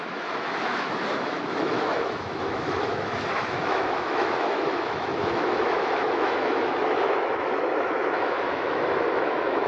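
Jet airliner engines passing close: a loud rushing noise that builds over the first second, then holds steady.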